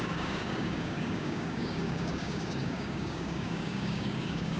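Steady low engine hum with a constant hiss, with no change in pitch or level.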